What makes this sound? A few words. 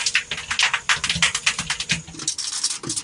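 painting tool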